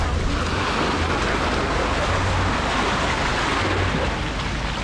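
Small waves washing onto a sandy shore, with wind noise on the microphone.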